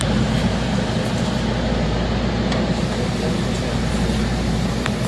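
Steady rain noise over a low, constant hum, with a few sharp taps; the loudest tap comes near the end.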